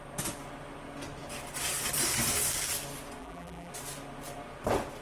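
Workshop handling sounds: rustling, a few small clicks, and one sharp knock just before the end, as tools and materials are moved about and set down, all over a steady low hum.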